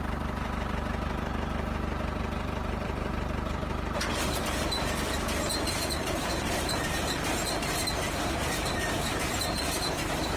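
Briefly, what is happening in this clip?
Tractor engine running to drive a New Holland 848 round baler.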